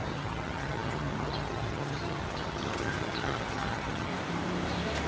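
Outdoor ambience: a steady low hum under an even background hiss, with faint, scattered bird chirps.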